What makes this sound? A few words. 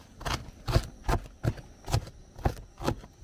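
kitchen utensil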